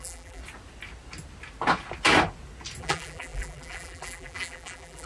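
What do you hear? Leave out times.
A cat eating from its food dish: a few faint clicks and knocks.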